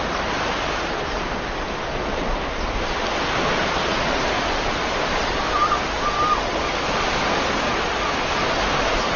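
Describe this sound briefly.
Ocean surf washing onto a beach.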